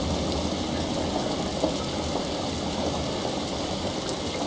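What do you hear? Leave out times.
Steady heavy rain from a layered rain-and-water ambience mix.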